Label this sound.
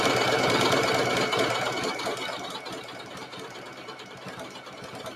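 sewing machine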